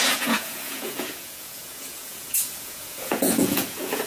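Cardboard box being opened by hand: rustling and scraping of the flaps, a small click partway through, and a sharp knock about three and a half seconds in, followed by more rustling.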